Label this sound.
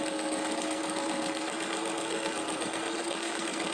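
sewing machine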